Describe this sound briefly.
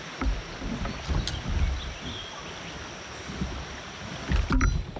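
Kayak paddling: a paddle working in the water and knocking against the kayak's hull, a few irregular low thumps and knocks over a steady hiss.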